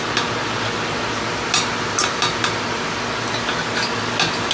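A few light metallic clicks and ticks of small model steam engine parts being handled and fitted, over a faint steady hum.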